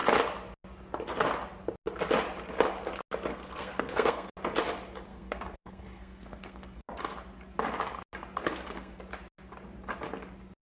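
Irregular rustling and clattering of things being handled and rummaged through, as someone searches for a green coloured pencil, over a steady low hum. The bursts come in uneven spurts and thin out in the second half.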